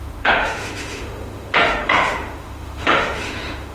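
Chalk writing on a blackboard: about five separate strokes, each starting with a sharp tap of the chalk and fading in a short scrape.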